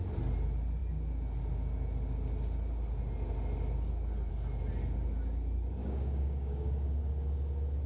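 City bus running along the road, heard from inside the cabin: a steady low engine and road rumble whose note shifts about six seconds in.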